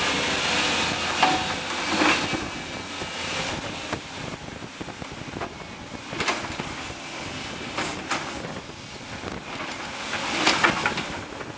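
Blustery wind buffeting the microphone, making crackling gusts, strongest about one and a half seconds in and again near the end, over the diesel engines of tracked excavators working below.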